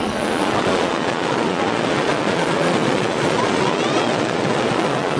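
Steady rush of wave-pool surf washing in over the shallows, with the voices of a crowd of swimmers beneath it.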